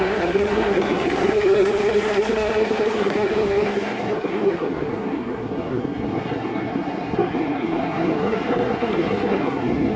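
Engines of a pack of small open-wheel dirt-track race cars running laps inside an enclosed arena, their pitch rising and falling as the cars circle. The sound eases a little about halfway through, then builds again.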